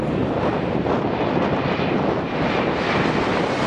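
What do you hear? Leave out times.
Boeing 787-8 airliner on final approach passing low overhead, its Rolls-Royce Trent 1000 turbofans making a steady rushing jet noise.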